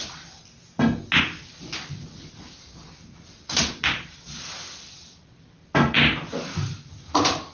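Snooker shots played in quick succession: sharp clicks of the cue striking the cue ball and of the cue ball hitting the object ball, coming in close pairs about five times.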